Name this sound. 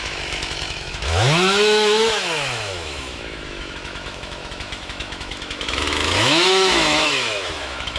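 chainsaw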